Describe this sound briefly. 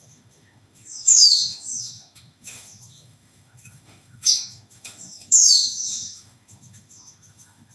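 Female white-eye (pleci) calling, a recording of the kind played as a lure to make male pleci answer and sing.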